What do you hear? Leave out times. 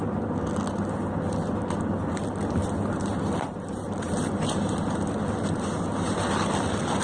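Plastic packaging being handled and pulled off a long parcel: a continuous crackling rustle with a few sharp clicks.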